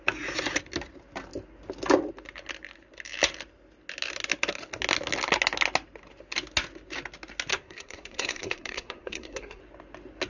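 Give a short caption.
Clear plastic packaging crinkling and rustling as hands handle and unwrap small items, with irregular clicks and taps from the plastic.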